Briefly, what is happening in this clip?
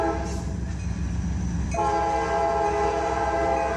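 CSX freight train at a grade crossing.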